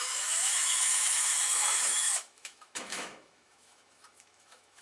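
Cordless drill spinning up with a rising whine and boring through a plastic cup holder for about two and a half seconds, then stopping. A short burst follows about a second later, then light clicks of handling.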